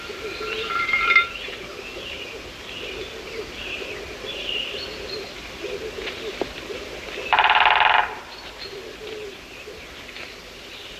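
A woodpecker drums once in a short rapid burst about two-thirds of the way through, the loudest sound here. Faint birdsong runs underneath, and there is one sharp click early on.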